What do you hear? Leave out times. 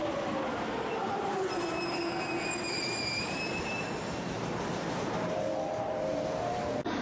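A JR East E231-500 series Yamanote Line electric train running into the station platform. The motor whine falls steadily in pitch as the train brakes.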